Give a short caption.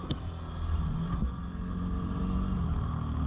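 Dirt bike's single-cylinder engine running under way.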